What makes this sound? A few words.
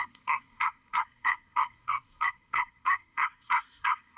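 turkey call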